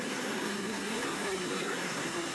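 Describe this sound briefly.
Condor refuse truck's engine running steadily while its McNeilus Autoreach automated side arm grabs, lifts and dumps wheeled garbage carts.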